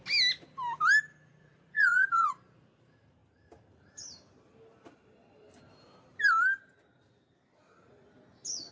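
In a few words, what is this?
laughingthrush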